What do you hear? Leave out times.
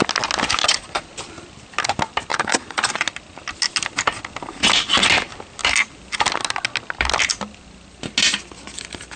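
Handling noise: irregular clicks and rustles of a plastic action figure and the camera being handled and moved about, in bunches with short quiet gaps and a few louder clicks.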